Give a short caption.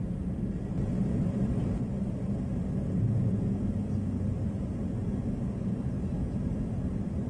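Steady low rumble and hum inside an airliner cabin as the plane is pushed back from the gate.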